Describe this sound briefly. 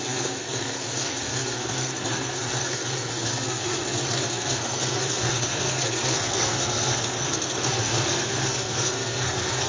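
Belt-driven bobbin winding machine running steadily, winding muga silk yarn onto bobbins: an even mechanical hum.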